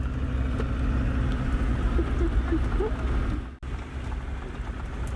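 Land Rover Defender driving, its engine and road noise heard from inside the cab, steady and loud. A few faint short squeaks come through about halfway, and the sound cuts out for an instant about two-thirds of the way through before running on.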